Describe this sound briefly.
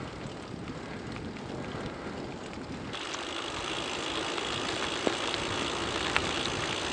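Riding noise from a touring bicycle on a wet road: wind rushing over the camera microphone and tyres hissing on the wet asphalt.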